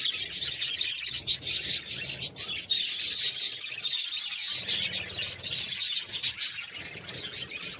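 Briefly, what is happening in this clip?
A flock of budgerigars chattering, a dense, unbroken mass of chirps and rapid clicks. Low rubbing noise comes and goes underneath.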